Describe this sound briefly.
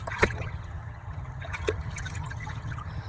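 Shallow water in a plastic kiddie pool splashing and trickling as a baby is moved through it.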